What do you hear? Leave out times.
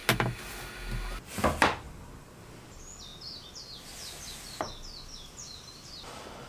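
Workshop handling sounds: tools and wood being set down and shifted on a plywood crosscut sled, giving about seven sharp knocks and clicks.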